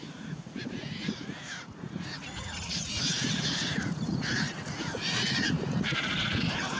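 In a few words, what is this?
tern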